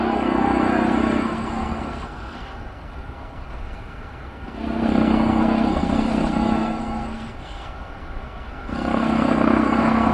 Poznan, balcony - drill tides
surge of drill rattle coming from a house across the field. sounds of rubble being tossed into a container.